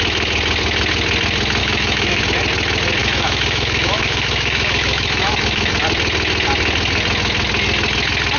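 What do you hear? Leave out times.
Small Kubota B7001 diesel garden tractor engine idling steadily with an even, fast diesel clatter.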